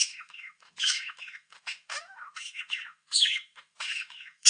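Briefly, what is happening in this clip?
Budgerigars chattering: a steady stream of short, sharp chirps and squawks, with a few brief lulls.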